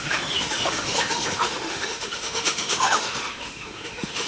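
A flock of chickens clucking as they feed on scattered grain, over a dense patter of small clicks.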